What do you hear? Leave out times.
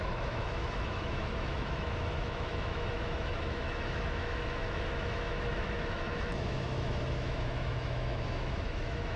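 Honda CRF300 Rally's single-cylinder four-stroke engine running steadily under way, its engine note shifting to a new pitch a few times.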